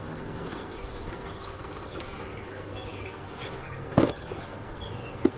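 Hands working at a truck's plastic wheel-well liner, with a sharp click about three and a half seconds in and a lighter click a little later. Birds chirp and a faint steady hum runs under it.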